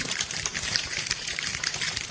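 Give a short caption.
A crowd of people imitating rain with their hands: a dense patter of finger snaps and claps that swells steadily from light dripping to a heavy downpour.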